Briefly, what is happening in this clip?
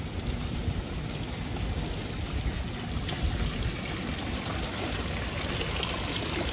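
Fountain water splashing and trickling steadily, over a low rumble with a couple of thumps.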